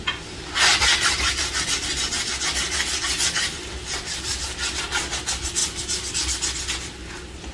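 A small hand scrubber rubbed quickly back and forth over the hard skin of a dried bottle gourd, a faint, fast scratchy rasp of several strokes a second, scrubbing the mottled outer skin clean. A soft knock comes at the very start.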